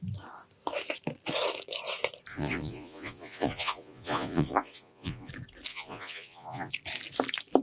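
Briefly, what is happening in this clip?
Close-up mouth sounds of eating soft braised pig's trotters: chewing, biting and sucking at the meat, with wet smacks and lip clicks.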